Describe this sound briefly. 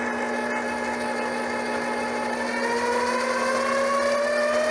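Grizzly G0765 7x14 mini-lathe running with its spindle turning, giving a steady whine.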